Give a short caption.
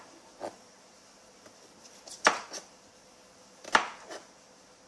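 Kitchen knife cutting tomatoes and knocking on a plastic cutting board.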